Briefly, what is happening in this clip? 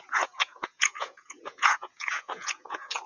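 A person chewing a mouthful of rice and curry close to the microphone: quick wet crunches and lip smacks.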